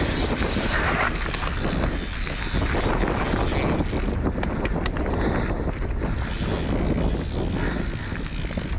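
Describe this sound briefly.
Mountain bike riding down a rough dirt trail: a heavy low rumble of tyres over dirt and rocks.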